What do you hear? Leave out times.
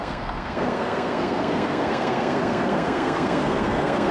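Rushing whitewater of a river rapid, with wind buffeting the microphone.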